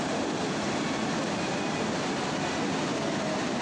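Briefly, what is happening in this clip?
Steady rush of a mountain waterfall, falling water loud and unbroken.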